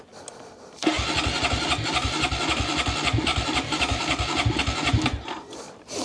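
Honda Monkey 125's single-cylinder engine cranked on the electric starter for about four seconds, turning over in quick, even pulses and stopping without catching. It is a hard start after three months of storage.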